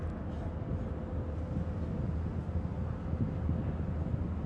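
Car ferry's engines and machinery running with a steady low rumble and a constant mid-pitched hum.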